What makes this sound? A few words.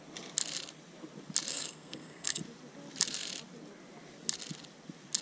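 zip-line hardware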